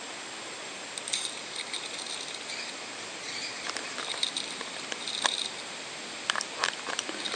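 Opened Fujitsu laptop hard drive running with its cover off: a steady faint high tone from the spinning platters, with scattered clicks and short scratchy chatter from about a second in as the head arm seeks across the disk.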